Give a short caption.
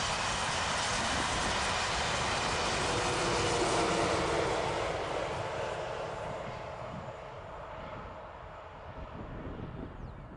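ICE high-speed electric train passing at speed.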